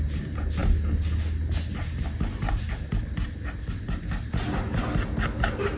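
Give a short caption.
Tip of a paint marker dabbing and stroking on a painted light switch cover.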